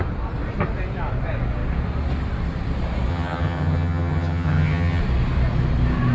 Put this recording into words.
Walking through the traditional market